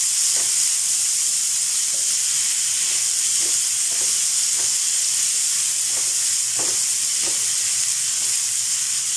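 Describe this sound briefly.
Chopped onions, garlic and green chillies sizzling steadily in hot oil in a nonstick pan, with repeated short scrapes of a silicone spatula stirring them. The onions are being sautéed until they change colour.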